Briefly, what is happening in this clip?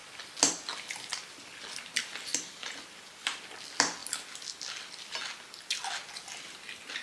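Close-up eating sounds: chewing, biting and lip-smacking on chicken feet and fries, in irregular short smacks and clicks, with the odd clink of a fork on a plate.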